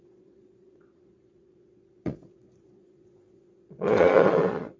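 A sealed glass jar is turned upside down and set down on a table with a single sharp knock about two seconds in. Near the end comes a loud burst of noise about a second long, over a faint steady hum.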